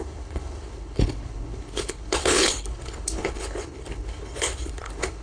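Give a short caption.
A taped cardboard package being cut and torn open by hand: irregular rips and crinkles of cardboard and packing tape, coming in short bursts with pauses between.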